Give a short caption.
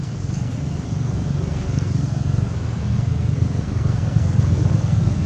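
Steady outdoor background rumble and hiss, like distant road traffic.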